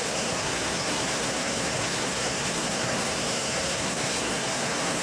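Fast-flowing stream water rushing steadily over rocks, an even, unbroken noise.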